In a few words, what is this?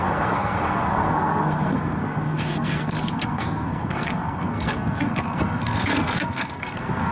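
traffic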